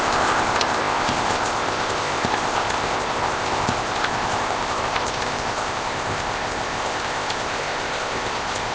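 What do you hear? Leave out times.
Steady rain falling: an even, unbroken hiss with faint scattered drop ticks.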